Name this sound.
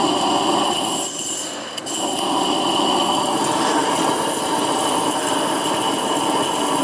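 propane burner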